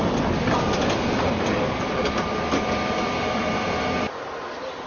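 Gotha-built tram car running past at close range: wheels rumbling on the rails with scattered clicks, and a steady whine from about two seconds in. The sound cuts off suddenly about four seconds in, leaving quieter street noise.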